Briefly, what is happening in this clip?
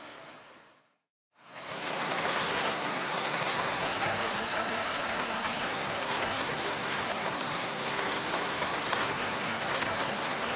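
Heavy rain falling, a dense steady hiss.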